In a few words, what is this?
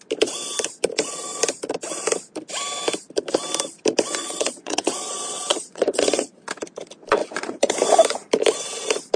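electric screwdriver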